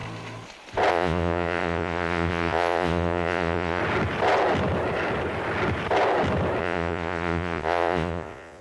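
Loud rumbling noise from a film soundtrack that breaks in suddenly about half a second in. It swells in five explosion-like surges about every second and a half and dies away near the end.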